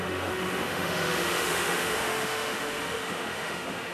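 A road vehicle passing by, its noise swelling to a peak about one and a half seconds in and then easing off.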